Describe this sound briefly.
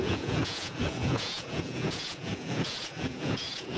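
OCM12 paper cup making machine with ultrasonic heater running at production speed on 12 oz cups.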